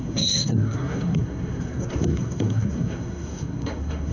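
Metal parts of a cut-open Bosch electrohydraulic actuator (EHA) fuel valve clinking and scraping as its brass body is prised apart by hand. There is a short metallic scrape with a high ring about half a second in, then a few light clicks and taps as the pieces are handled.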